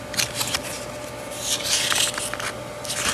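Pages of a sticker book rustling as a sheet is turned over: a soft brush of paper about halfway through, then a louder rustle near the end.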